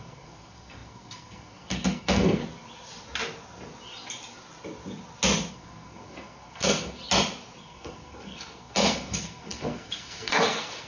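Irregular knocks and clunks of plastic sprayer parts and hoses being handled during assembly, about ten separate knocks with a busier clatter near the end.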